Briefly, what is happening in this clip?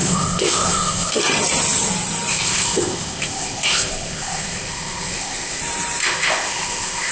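Steel pot and ladle clinking and scraping in quick, irregular knocks as biryani rice is tipped into a pot of boiling water and stirred.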